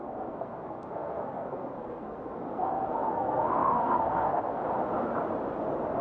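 Murmur of distant voices echoing in a large church, fading in and growing louder about two and a half seconds in.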